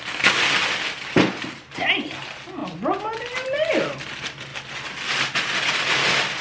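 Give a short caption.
Thin plastic packaging bag crinkling and rustling as it is torn open and pulled off a pair of boots.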